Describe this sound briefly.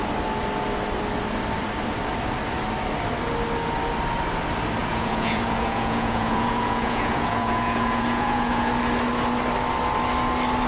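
Tokyu 9000 series electric train with Hitachi GTO-VVVF traction equipment running between stations, heard from inside the car.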